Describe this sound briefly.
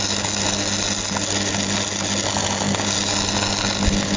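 Stick (MMA) arc welding with a small Rockworth AR100 arc welder.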